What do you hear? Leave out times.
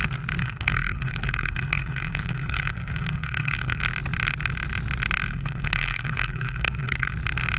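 Steady rush of wind on an action camera's microphone, mixed with bicycle tyres running on asphalt, while riding at race speed.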